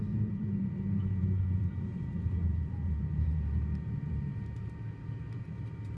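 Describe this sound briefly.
MD-80 airliner heard from the cabin during its landing roll-out.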